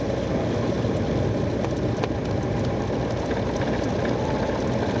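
Single-engine light aircraft's piston engine and propeller running steadily, heard from inside the cockpit.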